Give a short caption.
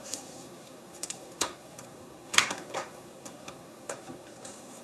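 Plastic snap clips of an HP 17.3-inch laptop's case clicking loose one after another as a plastic pry tool is worked along the seam between the keyboard deck and the bottom cover, with short scraping of the pick between irregular sharp clicks. The clicks are the case coming apart.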